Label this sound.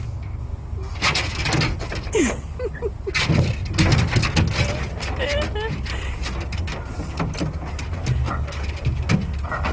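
dog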